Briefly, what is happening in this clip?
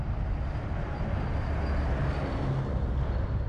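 Wind rushing over the microphone of a bicycle-mounted action camera while riding, with steady road noise.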